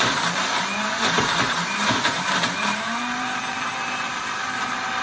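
Electric countertop blender running, churning a thick creamy sauce; the motor's pitch wavers up and down under the load, then settles slightly higher about three seconds in.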